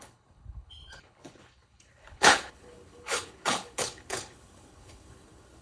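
Black poly drip-irrigation tubing being uncoiled and handled: a series of sharp plastic knocks and clatters, the loudest about two seconds in and a quick run of several more a second later.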